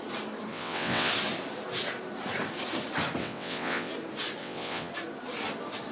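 Palms rolling and rubbing a rope of twisted-doughnut dough back and forth on a floured board: rhythmic swishing strokes, about two or three a second, with a louder rush of noise about half a second in.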